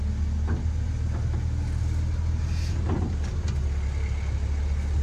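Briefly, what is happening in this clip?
A miniature-railway locomotive's engine idling with a steady low hum.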